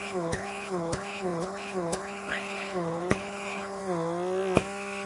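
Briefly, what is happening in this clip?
Handheld electric pore vacuum (blackhead remover) running as its nozzle is worked over the nose: a steady motor hum whose pitch dips briefly again and again, with many small clicks throughout.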